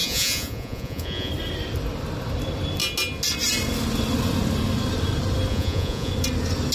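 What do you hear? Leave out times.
A metal spatula scraping and clicking on a large flat iron griddle a handful of times, with a steady low rumble in the background.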